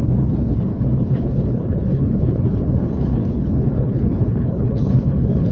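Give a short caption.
Steady low rumble of cabin noise inside an Airbus A380 airliner, with a few faint clicks and rattles.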